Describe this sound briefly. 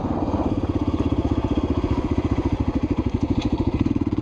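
Honda XLR250 enduro motorcycle's single-cylinder four-stroke engine running under way at a steady pace, its note dipping and picking up again several times as the throttle is eased and reopened.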